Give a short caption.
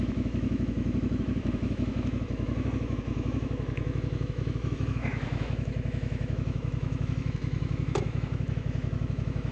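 Motorcycle engine idling steadily while the bike stands still, with a couple of faint clicks late on.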